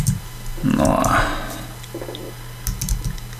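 Computer keyboard typing: irregular key clicks in short bursts.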